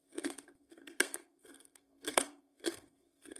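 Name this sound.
wafer roll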